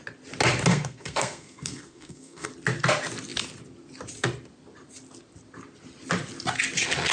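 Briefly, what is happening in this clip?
Plastic clips of a laptop's bottom panel snapping loose one after another as a thin plastic pry tool is worked around the seam: a series of sharp clicks and snaps.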